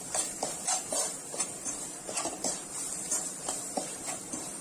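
Steel spoon stirring and scraping against a non-stick pan, about three clicks a second, as a ground pepper masala fries in oil with a steady faint sizzle underneath.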